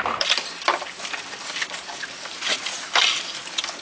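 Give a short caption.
Several people eating fast-food meals at a table: paper wrappers and food boxes rustling, with scattered sharp taps and knocks as food, cups and boxes are handled and set down.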